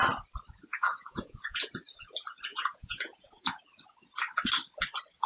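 A person lapping milk from a bowl with the tongue like a cat: faint, irregular wet mouth clicks and smacks.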